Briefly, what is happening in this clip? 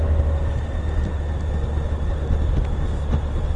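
Motorcycle engine running steadily, heard from on board as a constant low drone under an even rush of noise.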